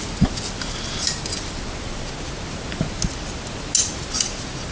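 Scattered light clicks and taps of plastic quadcopter arms and a carbon fiber frame plate being handled and fitted together, with a couple of soft knocks on the table and the sharpest click about four seconds in.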